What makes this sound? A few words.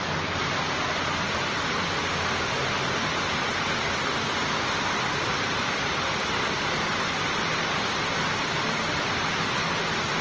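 ambient noise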